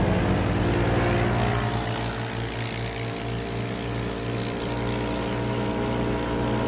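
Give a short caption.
Side-by-side UTV engine running at speed, its pitch shifting with the throttle.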